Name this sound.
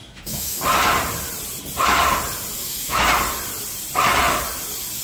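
paint sprayer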